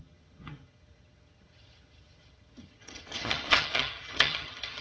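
Banana-plug patch leads clicking and clattering as they are plugged into the jacks of a relay-control trainer board and handled: a single click about half a second in, then a quick flurry of sharp clicks and rattles in the last two seconds.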